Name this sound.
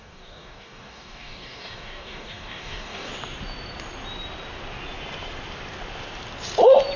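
owl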